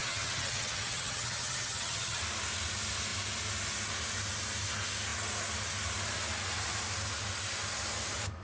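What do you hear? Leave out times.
Doff superheated steam-cleaning lance spraying, a loud steady hiss of high-temperature water and steam striking patio slabs, over a steady low engine hum from the machine.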